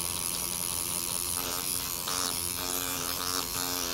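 Motorized microneedling pen buzzing faintly as its vibrating needle cartridge works over the skin, with a clearer humming tone from about one and a half seconds in.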